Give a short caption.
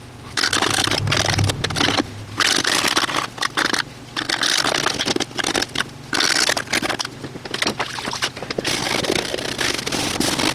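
Abrasive scouring pad scrubbing the bare metal of a snowmobile tunnel and chassis clean.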